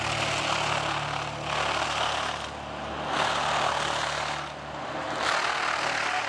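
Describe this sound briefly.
Excavator-mounted disc mulcher (AFE RDM52EX) grinding into a standing tree: about four surges of dense chipping noise with short dips between them, as the disc bites into the wood. Beneath it runs the steady hum of the excavator's diesel engine and hydraulics.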